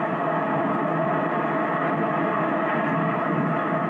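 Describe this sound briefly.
Explosive demolition of a steelworks blast furnace.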